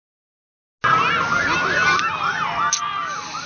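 Several emergency-vehicle sirens sounding at once. One yelps rapidly up and down, about four times a second, while others hold a steady or slowly rising tone. They cut in suddenly about a second in, after silence.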